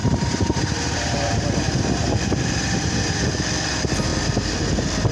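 Motorcycle engine running steadily while riding at road speed, with wind rushing over the microphone.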